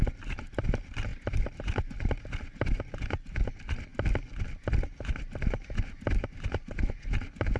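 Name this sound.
footsteps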